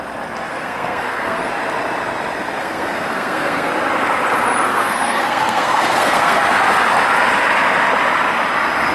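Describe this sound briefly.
A Flexity Outlook low-floor electric streetcar pulling away and passing close, its running sound growing steadily louder as it nears.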